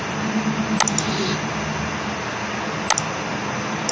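Two sharp computer mouse clicks about two seconds apart, over near silence.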